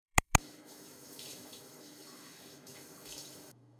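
Two sharp clicks, then a tap running steadily into a sink, which cuts off suddenly near the end.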